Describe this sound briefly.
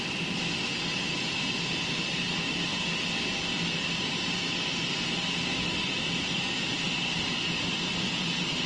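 Electric band sawmill running steadily, an even mechanical noise with a strong high hiss.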